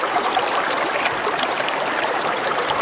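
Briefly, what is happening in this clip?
Small paludarium waterfall running steadily, water trickling over rocks.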